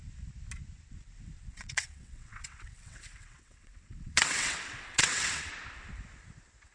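Beretta 12-gauge over-and-under shotgun fired twice, the two shots under a second apart, each followed by a fading echo. A few light metallic clicks from the gun's action come a couple of seconds before the shots.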